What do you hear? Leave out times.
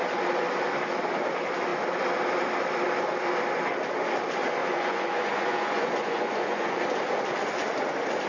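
Karosa B941 articulated city bus heard from on board while driving: a steady engine and drivetrain drone with humming tones that shift in pitch.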